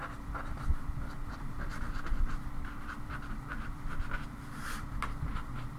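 Felt-tip marker writing on paper in a series of short, scratchy strokes.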